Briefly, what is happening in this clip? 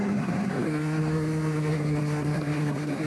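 Tow boat's engine accelerating hard under the load of pulling a rider up out of the water, over a constant rush of wind and water.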